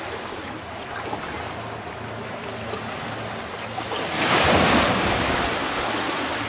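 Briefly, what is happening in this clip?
Small sea waves breaking and washing up a sandy beach.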